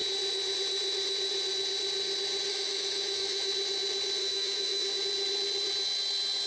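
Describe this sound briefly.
Kingblue 13 mm cordless drill boring a large wood auger bit into a log under heavy load: a loud, steady motor whine held at one even pitch throughout.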